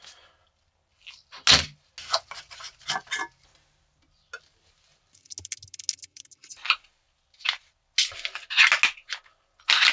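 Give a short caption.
A small electric power tool winds down.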